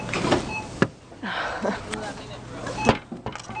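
Claw machine after a win: two sharp knocks, about a second in and about three seconds in, with a brief whirring rustle between them, over the machine's steady low hum.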